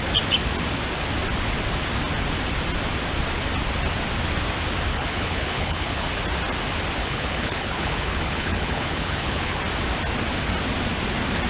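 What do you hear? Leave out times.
Forest ambience recording: a steady, even hiss of natural background noise.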